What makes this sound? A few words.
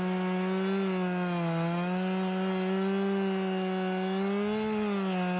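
chainsaw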